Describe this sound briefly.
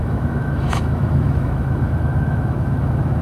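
Diesel locomotives of an approaching freight train, still out of sight: a steady low rumble.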